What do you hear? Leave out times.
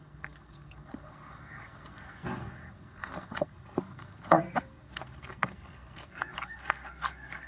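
Wet wheat-flour dough being kneaded by hand in a metal basin.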